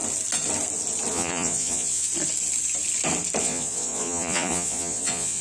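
Turkey berries sizzling in hot ghee in a metal kadai, with a steel ladle stirring them and scraping and knocking against the pan about once or twice a second.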